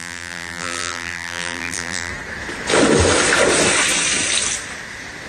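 River water splashing and sloshing once, for a little under two seconds, about three seconds in, against an otherwise quiet background.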